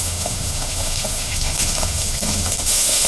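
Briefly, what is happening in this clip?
Minced meat sizzling in oil in a pressure cooker, stirred with a metal spoon that scrapes and clicks against the pot.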